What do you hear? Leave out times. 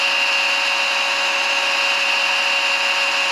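Kobalt 80V cordless electric chainsaw running.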